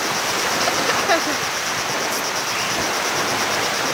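Small waves breaking on a sandy beach with wind on the microphone, under a steady high pulsing insect trill.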